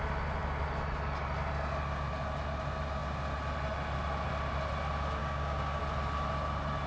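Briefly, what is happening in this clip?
Sugarcane harvester's engine running steadily as the machine drives over the field: a constant low drone with a thin steady whine above it.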